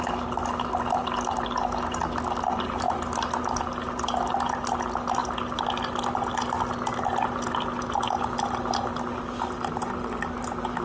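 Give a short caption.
Single-serve pod coffee maker brewing: a thin stream of coffee trickles and spatters into a plastic mug over a steady low hum from the machine.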